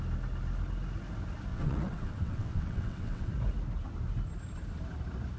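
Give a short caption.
A vehicle driving on a wet, mud-covered road, heard from inside the cab: a steady engine rumble with road noise.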